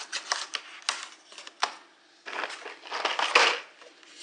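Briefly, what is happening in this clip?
Perforated cardboard doors of a dog-biscuit advent calendar being pushed and torn open.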